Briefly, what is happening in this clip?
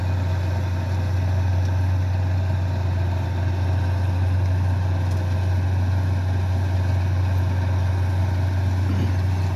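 Laverda Fiatagri 3650 combine harvester running steadily while harvesting wheat.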